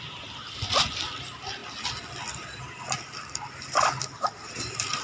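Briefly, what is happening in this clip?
Guinea pigs rustling and munching fresh grass: faint, irregular crunches and rustles.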